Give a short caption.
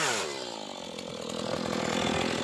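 Stihl chainsaw cutting dry black locust logs at full throttle, the engine pitch dipping and recovering as the chain bites.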